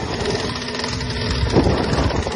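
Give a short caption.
Wind buffeting the microphone, a steady rushing noise.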